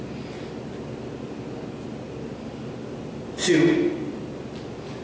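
A man's short, sharp voiced exhale about three and a half seconds in, loud and fading over about half a second, over a low steady room hum.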